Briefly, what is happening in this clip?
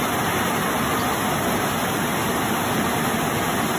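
Nauyaca Falls: a large waterfall pouring onto boulders and the rapids below it, a loud, steady rush of water that starts abruptly and holds unchanged.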